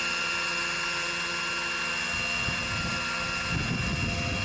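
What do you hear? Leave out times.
Electric-powered EC 145 scale model helicopter in flight, its Kontronik electric motor and gearing giving a steady high whine over the rotor noise.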